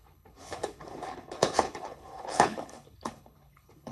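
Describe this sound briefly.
Crackling and clicking of a clear plastic clamshell takeout container being handled.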